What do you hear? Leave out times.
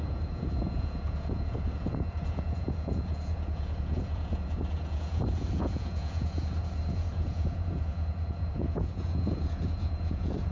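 Diesel locomotives hauling a loaded grain train slowly past, with a deep steady engine rumble throughout. Over it, wheels click and knock on the track.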